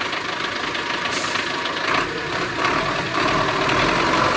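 GAZ-3308 truck engine running steadily at idle, a little louder in the second half.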